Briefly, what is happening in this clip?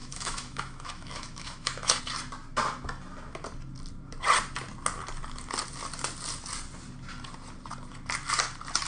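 Topps Museum Collection trading-card packs being torn open, their wrappers crinkling and crackling irregularly as the cards are handled.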